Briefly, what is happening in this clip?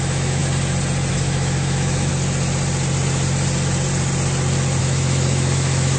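John Deere 5045D PowerPro tractor's three-cylinder diesel engine running at a steady, constant speed while the tractor drives on iron cage wheels through a flooded paddy field.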